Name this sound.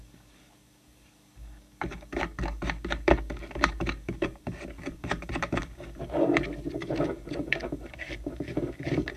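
handling noise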